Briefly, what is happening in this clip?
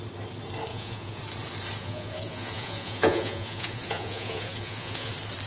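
Aloo-makhana tikkis sizzling as they shallow-fry in desi ghee on a nonstick tawa, with light clicks and scrapes from a spoon and spatula against the pan.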